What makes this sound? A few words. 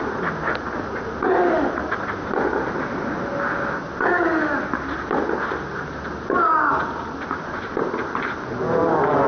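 tennis ball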